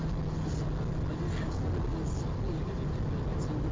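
In-cabin drone of a Fiat Stilo Abarth's five-cylinder engine and road noise at a steady, constant speed, the engine holding one steady tone. Recorded through a mobile phone's microphone, so it is loud and muddy.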